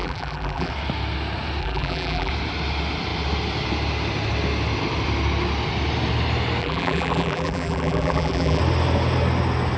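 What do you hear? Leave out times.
Moka 14 diesel railcars running past at close range.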